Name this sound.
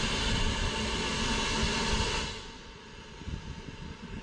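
steam locomotive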